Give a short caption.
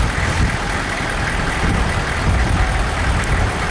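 Steady low rumble of a vehicle's engine with road noise, heard from inside the vehicle.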